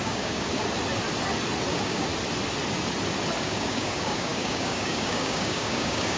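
Waterfall cascading over rocks: a steady rush of falling water.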